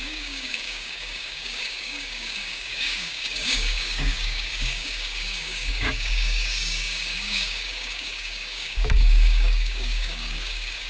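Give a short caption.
Fast-flowing rocky stream rushing steadily over stones.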